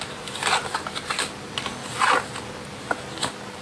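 Tarot cards handled on a wooden table: soft scattered clicks and taps, with a brief sliding swish a little over two seconds in.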